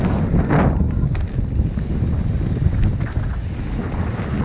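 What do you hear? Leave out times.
Mountain bike riding down a dirt forest trail, heard from a camera mounted on the bike: wind rushing over the microphone with tyre noise and scattered knocks and rattles from bumps. The noise rises and falls over the run.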